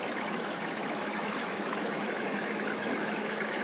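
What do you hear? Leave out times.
Steady rush of flowing creek water, an even trickling wash with no breaks.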